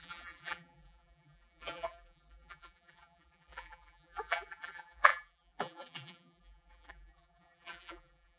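Plastic blister and cardboard backing of a toy-car package being peeled and torn open by hand: irregular crinkles and clicks of the plastic, with a few louder snaps about halfway through.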